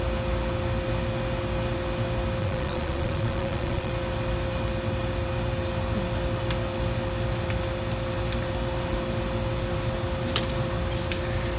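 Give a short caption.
A steady low hum holding two tones.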